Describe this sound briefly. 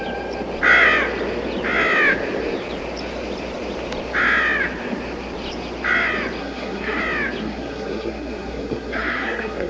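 Crows cawing.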